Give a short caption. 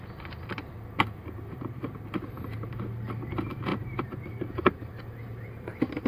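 Small screwdriver turning the screws of a plastic cabin air filter cover, with many small irregular clicks and scrapes.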